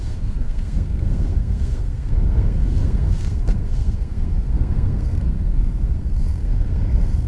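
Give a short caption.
Wind buffeting an outdoor camera microphone, a loud low rumble with a couple of sharp clicks from handling.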